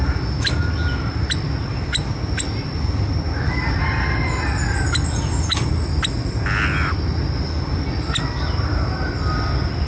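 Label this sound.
laughingthrush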